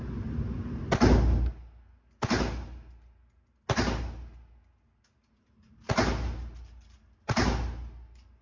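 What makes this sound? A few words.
gunshot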